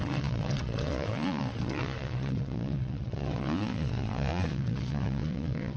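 GasGas enduro dirt bike engine revving in short bursts, its pitch rising and falling several times as the rider blips the throttle to get over logs and tyres.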